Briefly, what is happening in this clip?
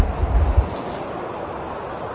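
Insects singing in a steady, thin, high-pitched tone over a steady outdoor background hiss.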